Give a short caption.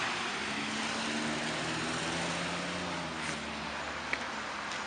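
Road traffic: cars and trucks driving through an intersection on wet pavement, with a steady wash of tyre and engine noise.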